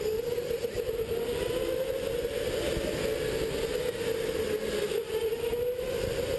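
Electric go-kart's motor whining, its pitch rising and falling slowly as the kart speeds up and slows, over a steady low rumble.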